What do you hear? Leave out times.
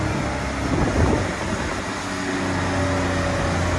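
Porsche 992 Carrera 4S's twin-turbo flat-six with an Akrapovic titanium slip-on exhaust, accelerating hard under load on a chassis dyno: its pitch climbs and drops back at each upshift.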